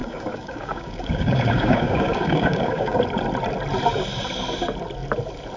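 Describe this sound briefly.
Scuba diver breathing through a regulator, heard through a waterproof camera housing.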